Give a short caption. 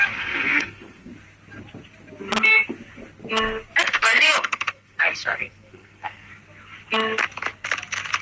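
A woman's voice in short, broken phrases.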